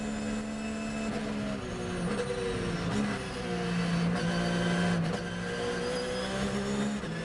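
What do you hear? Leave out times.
Porsche 911 GT3 R's flat-six race engine heard from inside the cockpit at racing speed, its pitch climbing and stepping down at each upshift.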